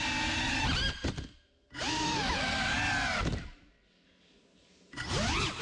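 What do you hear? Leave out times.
Brushless motors and propellers of a GEPRC CineLog 35 cinewhoop drone whining, the pitch rising and falling with the throttle.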